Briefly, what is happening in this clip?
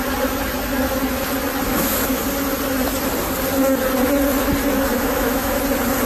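Steady buzzing hum of a mass of honeybees from an open hive. The colony is queenless and defensive, stinging through leather gloves.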